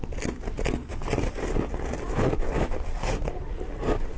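Ice coated in matcha powder being bitten and chewed: a run of sharp, irregular crunches.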